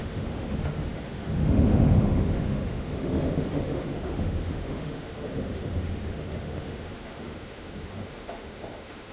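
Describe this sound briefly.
Steady rain falling.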